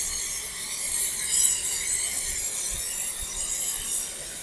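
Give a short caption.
Aerosol can of Raptor spray-on bed liner hissing as it sprays, in long passes that swell and ease.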